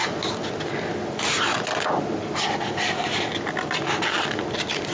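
Glossy pages of a large photo book being turned by hand: a few soft paper rustles and slides.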